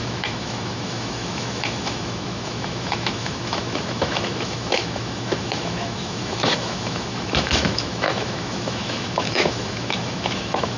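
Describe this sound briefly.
Hands working at a small plastic water speaker's shell to take it apart: irregular sharp plastic clicks and taps, in clusters, over a faint steady low hum.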